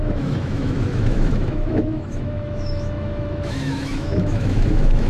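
Ponsse Scorpion King forest harvester working: a steady engine drone under a held hydraulic whine that breaks off about two-thirds of the way through and then returns, with a brief noisy burst as the H7 head feeds and cuts pine.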